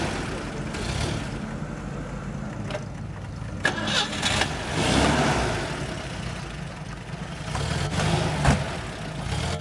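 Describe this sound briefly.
Off-road UAZ 4x4 engine running steadily.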